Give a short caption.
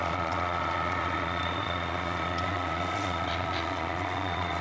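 HO scale model freight cars rolling past on the layout's track.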